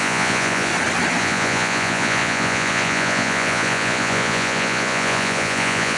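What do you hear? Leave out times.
Kubota corn harvester running at work, its engine and corn header gathering stalks in one loud, steady mechanical din with a rushing hiss.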